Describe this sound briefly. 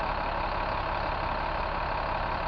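2012 International MaxxForce DT inline-six diesel engine idling steadily, with one brief click late on.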